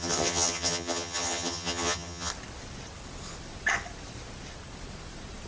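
A clear plastic component bag crinkling as it is handled, with dense crackles for nearly three seconds and then quieting. A single short, sharp sound comes about three and a half seconds in.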